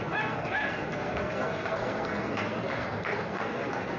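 A Yorkshire terrier gives two short, high yips less than half a second apart. A few scattered hand claps start in the second half.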